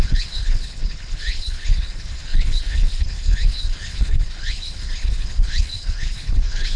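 Outdoor evening ambience: a chirp that rises and ends in a short high note repeats about once a second over a fast, faint, high pulsing, and a louder low rumble runs beneath.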